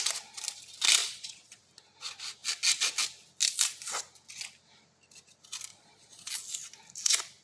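Dry, papery outer skin of an onion being peeled off by hand, crackling and tearing irregularly with short pauses between.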